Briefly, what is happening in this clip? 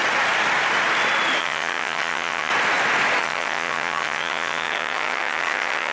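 Large arena crowd applauding, a dense, even clatter of clapping that starts suddenly and holds steady throughout.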